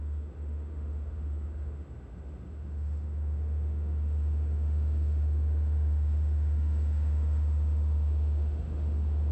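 Long Island Rail Road bi-level diesel coach train pulling out and rolling past close by, a deep rumble that builds about three seconds in and then stays loud and steady.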